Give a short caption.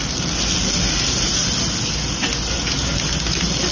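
Chicken leg quarters sizzling steadily on a kettle grill's grate, with scattered small crackles.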